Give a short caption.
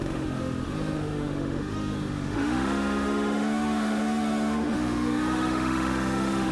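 Husqvarna 701's big single-cylinder four-stroke engine running under way on a trail, its pitch climbing through the gears several times and holding steady between shifts.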